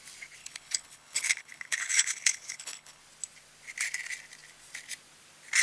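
Small plastic toy capsule, its rolled paper insert and loose plastic figure parts being handled: scattered light clicks and crinkling, loudest about one to two seconds in and again near the end, then the sound cuts off abruptly.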